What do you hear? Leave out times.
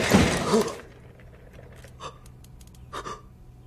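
A man yelling, a sharp crack.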